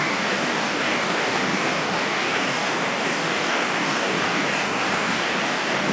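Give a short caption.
Clear spring-fed mountain stream rushing over rocks and small rapids: a steady, even rush of water with no breaks.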